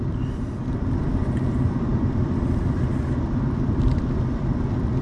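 Steady road and engine rumble of a car being driven, heard from inside the cabin.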